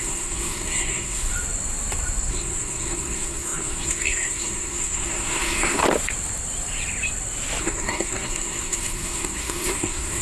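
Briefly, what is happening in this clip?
Insects buzzing in a steady high drone.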